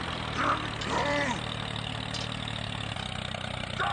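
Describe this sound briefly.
A tractor engine running steadily.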